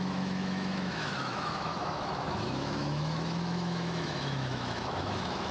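Straight-piped 7.3-litre Powerstroke V8 turbo diesel of a Ford F-250 under hard acceleration, heard from inside the cab, with turbo whistle. The engine note drops about half a second in, climbs again and falls back near the end.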